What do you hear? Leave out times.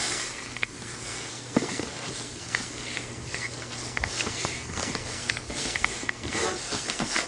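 Irregular rustling, shuffling footsteps and small knocks close to the microphone as a handheld camera moves through the bookstore, over a steady low hum.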